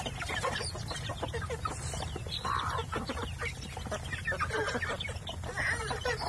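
A flock of chickens clucking in short scattered calls while feeding, over a steady patter of small clicks.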